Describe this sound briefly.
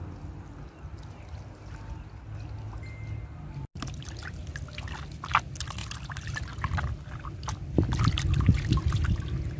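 Raw pig intestines being washed by hand in a plastic basin of water: irregular sloshing, squelching and dripping as they are squeezed and lifted out.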